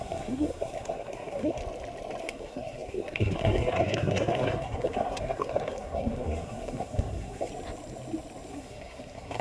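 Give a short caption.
Scuba regulator breathing recorded underwater: quieter inhalations between gurgling rushes of exhaled bubbles.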